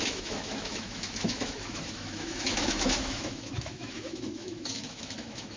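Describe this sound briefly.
Domestic pigeons cooing over and over, low wavering coos with a steady low hum underneath and occasional small clicks.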